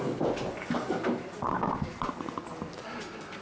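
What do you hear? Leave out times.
Room noise in a meeting hall.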